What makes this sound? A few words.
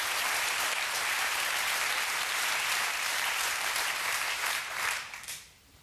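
audience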